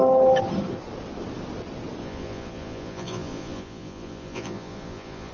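A computer notification chime that rings and fades over about a second, then computer mouse clicks in two quick groups, about two and a half seconds in and again about a second and a half later.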